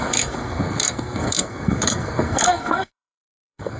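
Handling noise from a handheld camera being swung around: a few light clicks and rubs, roughly one every half second, then the sound cuts out completely for under a second near the end.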